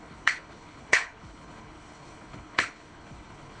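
Three sharp clicks from a shampoo bottle and its cap being handled, at about half a second, a second, and nearly three seconds in.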